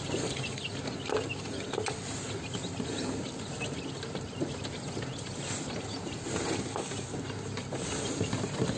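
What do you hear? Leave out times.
Newly hatched quail chicks peeping.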